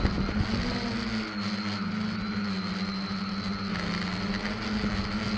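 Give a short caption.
Electric motors and propellers of an SK450KK2 quadcopter, heard from a keychain camera mounted on its underside, buzzing steadily with the pitch rising and dipping as the throttle changes through turns.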